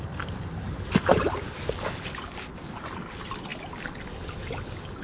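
Steady wash of flowing river water, with rustling and a few short clicks as hands handle a caught salmon, and a brief knock about one and a half seconds in.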